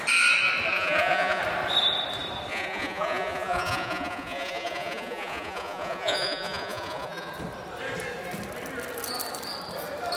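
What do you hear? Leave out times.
A basketball bouncing on a hardwood gym court, with indistinct voices of players and spectators echoing in the large gym.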